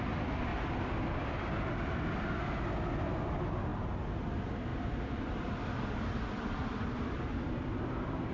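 Heavy diesel engine running steadily: a continuous low rumble under an even, noisy rush.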